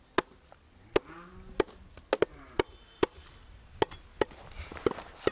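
Steel cleaver chopping goat tripe on a wooden log chopping block: about ten sharp chops at an uneven pace, a couple coming in quick pairs.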